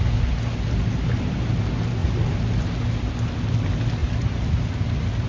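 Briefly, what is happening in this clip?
Steady rain falling on a lawn and a wet wooden deck, an even hiss throughout, with a low uneven rumble underneath.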